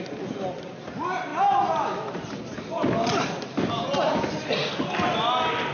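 Shouting voices of the crowd and corners in a boxing hall, with a few sharp thuds of boxing gloves landing, the clearest about two and a half and three and a half seconds in.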